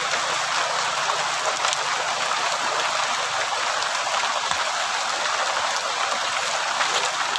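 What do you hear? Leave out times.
Steady hiss of light rain falling.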